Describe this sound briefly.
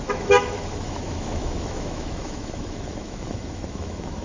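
Street traffic in the rain: a steady hiss of rain and tyres on the wet road with vehicle engines running.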